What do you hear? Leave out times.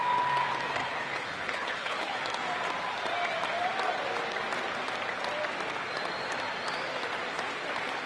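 Sustained audience applause in a hall, steady throughout, with indistinct voices under it.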